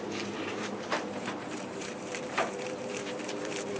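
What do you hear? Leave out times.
A rabbit chewing sunflower leaves close up: quick crisp clicks of munching, with a few sharper snaps, over a steady low hum.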